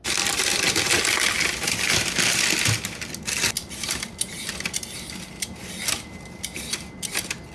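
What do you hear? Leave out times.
Kitchen food-prep sounds.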